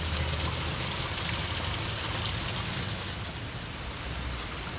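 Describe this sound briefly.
Water of a pondless waterfall splashing and trickling down over rocks: a steady, even hiss of running water.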